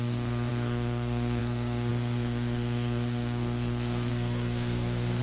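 Steady electrical mains hum: a low buzz made of several even, unchanging tones over a faint hiss.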